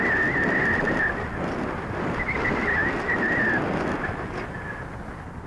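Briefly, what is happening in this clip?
Airflow rushing over the microphone of a camera riding on an RC glider in flight, swelling and easing.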